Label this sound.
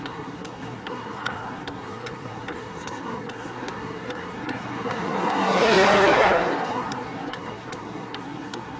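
turn signal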